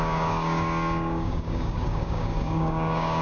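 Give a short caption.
Spec Miata race car's four-cylinder engine heard from inside the cockpit, pulling up through the revs under throttle.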